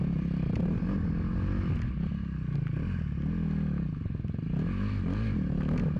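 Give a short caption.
KTM dirt bike engine ridden hard under race throttle, its pitch rising and falling with each throttle change and gear shift. Scattered knocks and clatter from the bike over the rough trail.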